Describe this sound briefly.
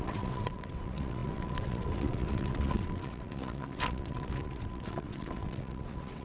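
Heavy wind buffeting the microphone of a camera carried at a run down a rocky slope.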